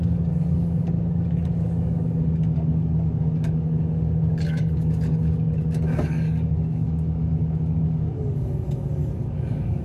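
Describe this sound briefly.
Wheel loader's diesel engine running steadily as the machine drives.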